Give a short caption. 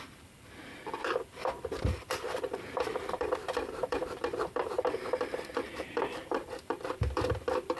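Screwdriver and hands working the plastic case of a small portable TV while its screws are taken out: many quick, irregular clicks, taps and scrapes of plastic and metal.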